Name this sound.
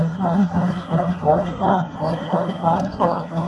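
model train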